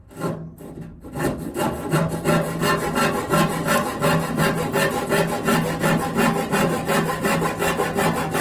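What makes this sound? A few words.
handsaw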